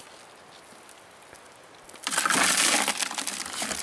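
A shovel scooping soil and tipping it onto a mesh classifier screen over a bucket: a loud gritty crunching and scraping that starts about two seconds in and lasts to the end, after a quiet start.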